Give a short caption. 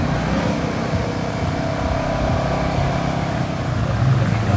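Motorcycle engine running at low speed through a tight cone slalom.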